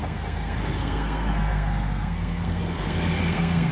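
East Midlands Railway Intercity diesel train passing close by at speed: a steady low engine hum under the continuous rumble and rush of the wheels and coaches.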